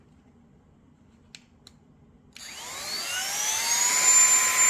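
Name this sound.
air duster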